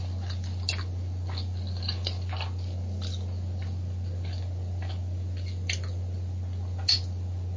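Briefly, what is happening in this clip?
Close-miked mouth sounds of chewing baked salmon: scattered wet clicks and smacks.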